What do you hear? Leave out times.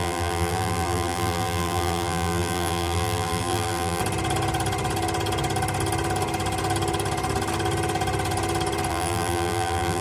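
S&B Kentmatic Super 8 P-300 film projector running steadily: its motor, cooling fan and film transport make a constant mechanical hum with a few fixed tones.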